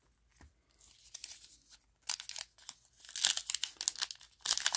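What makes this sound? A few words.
card pack wrapper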